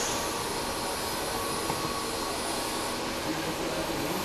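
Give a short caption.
Steady machine noise of a workshop, an even rushing hum that does not change.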